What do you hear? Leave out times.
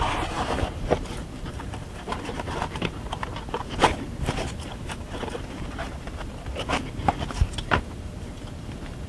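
Small hand-work noises on a workbench: scattered clicks and taps.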